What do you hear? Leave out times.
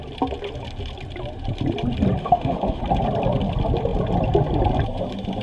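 Muffled underwater water noise around the camera.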